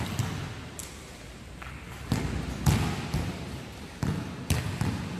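Several basketballs bouncing on a hard court floor, an irregular series of thuds that echo in a large hall.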